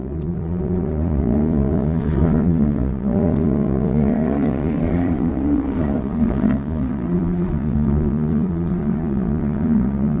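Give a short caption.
Car engine heard from inside a moving car's cabin over road rumble, its note climbing and dropping again and again as it accelerates and changes gear.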